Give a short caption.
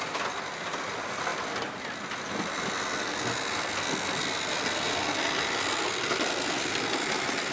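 OO scale model train running on the layout track: a steady electric motor hum and wheel noise on the rails that grows louder as the train nears.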